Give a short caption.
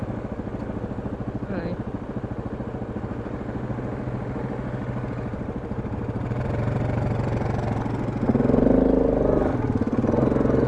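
Yamaha 700 ATV engine running at low throttle.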